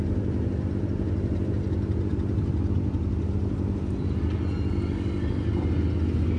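Tugboat diesel engine running steadily under way, a deep even drone.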